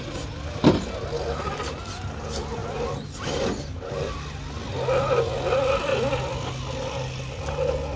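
Electric drive of a scale RC rock crawler (SCX10 II clone with a 35-turn 540 brushed motor) whining as it creeps over rocks, pitch shifting with the throttle, with one sharp knock about half a second in.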